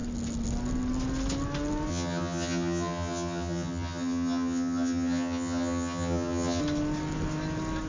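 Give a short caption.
Rally car engine at high revs, heard from inside the cabin.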